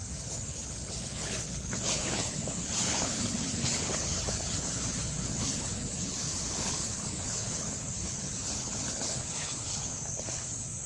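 Steady outdoor background noise: a low rumble with a continuous high-pitched hiss over it.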